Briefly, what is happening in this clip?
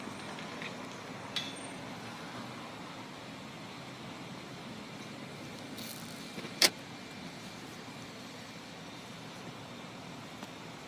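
Steady road traffic and idling cars heard from inside a stopped car. A few sharp clicks stand out.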